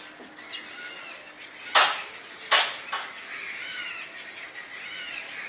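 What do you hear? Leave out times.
Birds calling.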